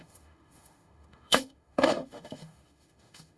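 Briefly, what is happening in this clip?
Cordless drill with a twist bit running in several bursts, its motor whine wavering slightly in pitch as it drills into the metal frame of a loudspeaker to free the magnet.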